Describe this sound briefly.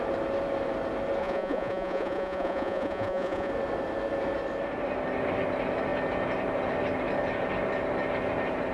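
Heavy lifting crane's diesel engine and hydraulics running steadily, with a steady whine over the engine noise.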